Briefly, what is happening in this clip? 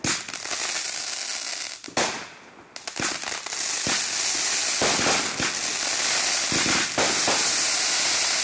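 Riding Shotgun 25-shot, 500-gram consumer fireworks cake firing.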